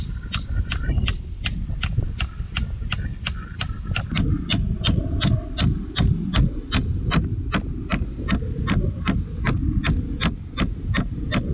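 Claw hammer driving a nail into the joint where a wooden crossbar meets an upright pole, with steady sharp blows at about three a second. A steady low rumble of wind on the microphone runs underneath.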